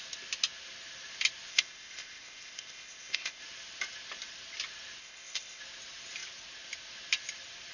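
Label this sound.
steel wire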